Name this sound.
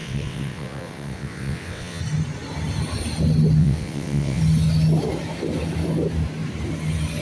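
train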